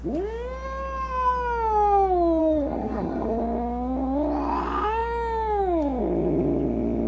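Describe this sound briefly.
Cat yowling.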